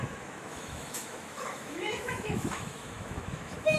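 Brief, indistinct voice sounds in a room, with a sharp click about a second in.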